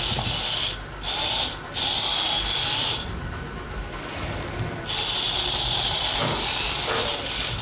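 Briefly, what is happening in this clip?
Small electric drive motors of a homemade wheeled robot whirring in spells as it drives and turns, stopping and starting several times.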